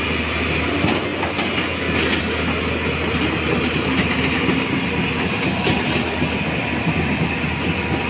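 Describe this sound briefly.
JCB crawler excavator's diesel engine running hard under load, with metal clanking and rattling.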